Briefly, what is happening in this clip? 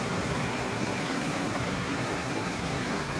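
Steady, even rushing of river water.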